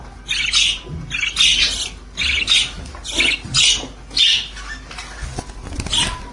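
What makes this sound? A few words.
budgerigar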